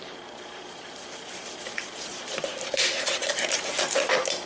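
Chef's knife carving the breast of a smoked whole chicken on a wooden cutting board: after a quiet start, a run of sharp crackly clicks and crunches from about three seconds in as the blade cuts through the crisp skin and meat.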